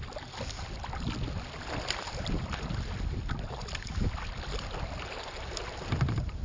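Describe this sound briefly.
Wind buffeting the microphone in a low rumble, with choppy lake water lapping and splashing against a kayak's hull.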